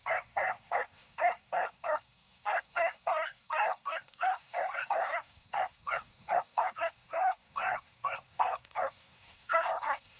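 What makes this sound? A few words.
dog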